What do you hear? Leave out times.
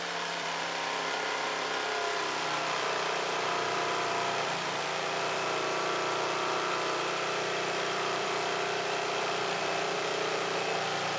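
Corded electric jigsaw starting up and running steadily, its reciprocating blade cutting through a wooden board.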